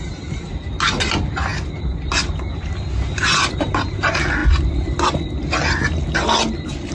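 A spatula stirring and tossing stir-fried pasta and vegetables in a frying pan on a gas burner, in irregular scraping strokes, with one dull knock about four and a half seconds in.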